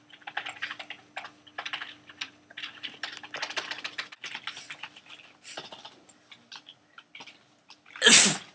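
Typing on a computer keyboard, a rapid patter of key clicks for about seven seconds, then one loud sneeze about eight seconds in.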